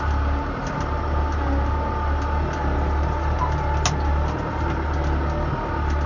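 Farm tractor's diesel engine running steadily under way, heard from inside the cab: a low, even drone with a steady whine over it. A few sharp rattles, the loudest about three and a half seconds in.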